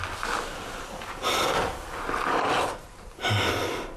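A man breathing heavily in ragged gasps, three loud breaths about a second apart.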